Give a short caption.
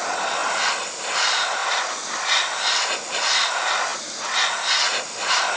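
Airbrush with a paint cup spraying paint.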